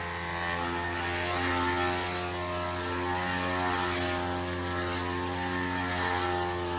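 Handheld electric massager's motor running steadily against the back: a loud, even, buzzing hum whose upper overtones waver slightly as the head is pressed and moved.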